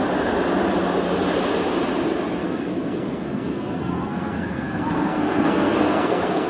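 Steel roller coaster train running along its track overhead: a loud rushing rumble that builds, swells again as the train passes, and cuts off abruptly near the end.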